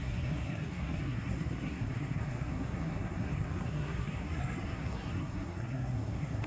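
Night outdoor ambience: insects chirping in a steady high pulsing trill over a constant low rumble.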